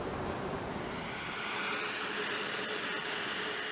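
Steady mechanical roar and hiss, with a thin high whine coming in about a second in, typical of machinery and aircraft running on a flight line.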